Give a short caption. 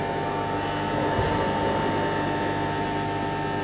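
A steady hum of several held tones.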